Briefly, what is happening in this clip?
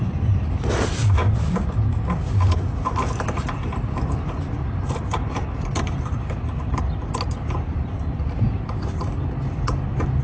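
Scattered light clicks and taps of hands handling a GY6 ignition coil and its bolt against the metal mounting bracket while it is fitted in place.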